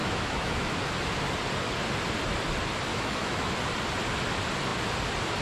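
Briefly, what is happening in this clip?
Steady rush of a waterfall.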